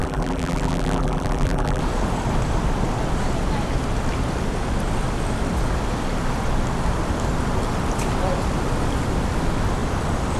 Captured from a narrow footbridge over the Tanyard Creek which connects the Northside Beltline trail to the Atlanta Peace Park. Some people pass by, and you can hear the urban creek slowly trickling. Noise from Collier Road spills into the adjacent greenspace. The mics were taped to the metal railing on the left side. A low cut was administered in post.
[Tascam Dr-100mkiii & Primo Clippy EM-272]
Georgia, United States, 9 May 2021, 16:12